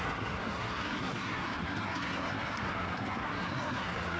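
Cars passing on the multi-lane road alongside, heard as steady traffic noise from a moving bicycle.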